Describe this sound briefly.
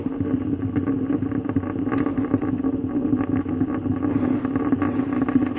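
Old engine oil dripping and trickling out of the drained engine into a container: an irregular patter of small drops over a steady low hum. Only a thin flow comes out, the engine seeming to hold little oil.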